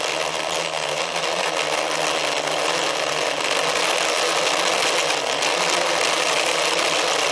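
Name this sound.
motor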